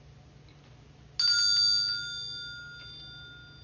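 Small metal altar bell rung briefly: a few quick strikes about one and a half seconds in, then a high, clear ring that fades over about two seconds.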